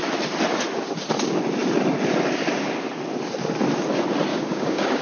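Steady rush of wind buffeting the camera microphone on a fast descent over snow, mixed with the hiss and scrape of edges sliding on packed snow.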